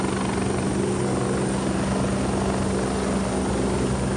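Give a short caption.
Helicopter lifting off a helipad and hovering, its rotors and turbine engines running loudly and steadily, with a low rotor beat under a thin high whine.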